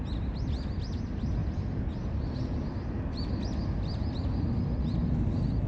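Small birds chirping, a scatter of short, high calls coming several a second at times, over steady low outdoor background noise.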